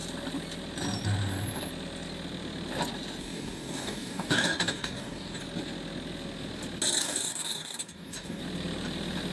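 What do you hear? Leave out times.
Backhoe loader's diesel engine running steadily while the backhoe digs into a pile of earth, with occasional sharp knocks and clunks from the bucket and arm.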